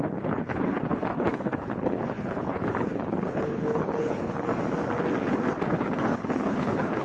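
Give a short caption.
Wind buffeting the microphone over the steady noise of an Airbus A330-300's Rolls-Royce Trent 700 jet engines.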